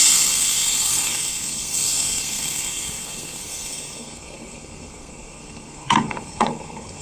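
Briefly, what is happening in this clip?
Thin egg-crepe batter hitting a hot oiled pan.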